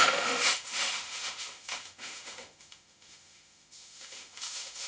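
Plastic courier bag crinkling and tearing as it is cut and pulled open with scissors. The loudest burst comes in the first second, followed by scattered softer rustles and another short rustle near the end.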